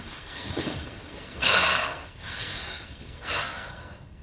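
A woman breathing hard, with three heavy breaths or sighs, the loudest about two seconds in.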